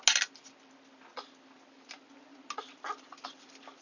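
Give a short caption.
Small metallic clicks and taps of a bicycle brake lever and grip being worked loose on the handlebar.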